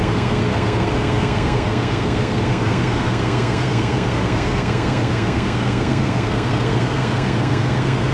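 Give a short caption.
Air Tractor 802 crop-spraying plane's Pratt & Whitney PT6A turboprop engine and propeller running steadily, heard inside the cockpit as a constant low drone with a few steady tones above it.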